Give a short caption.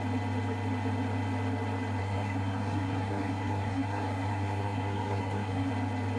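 Milling machine running steadily while a 1/8-inch end mill cuts a slot through a casting: a constant motor hum with several steady higher tones, unchanging throughout.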